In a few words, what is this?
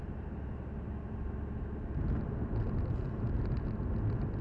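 car interior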